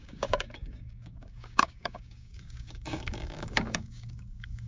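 Scattered knocks and clacks of a folding wooden fish-measuring board being opened and laid across a kayak, with the sharpest knocks about a second and three quarters and near four seconds in, over a low steady hum.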